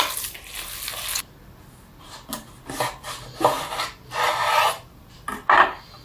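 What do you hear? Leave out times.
Raw minced meat being kneaded by hand in a plastic mixing bowl: a long run of irregular soft strokes that stops suddenly.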